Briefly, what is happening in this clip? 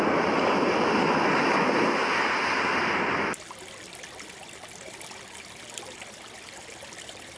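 Surf washing in, two slow swells of rushing noise.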